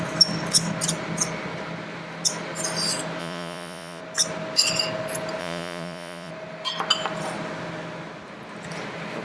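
A spoon tossing salad in a small bowl, with scattered light clinks and scrapes, over a steady low hum of kitchen equipment.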